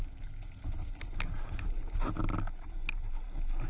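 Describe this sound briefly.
Underwater sound through a diving camera's housing: a faint water hiss.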